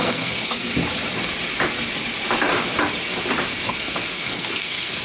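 Cubed chicken frying in hot bacon grease in a pan: a steady sizzle with scattered crackles and pops.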